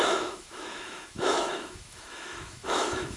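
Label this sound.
breathing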